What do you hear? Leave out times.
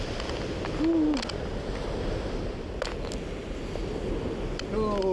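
Steady sea surf and wind noise.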